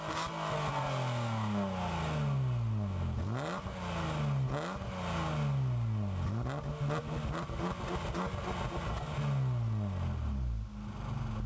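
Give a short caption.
Mazda MX-3 exhaust through its old twin-tip muffler, the engine revved again and again.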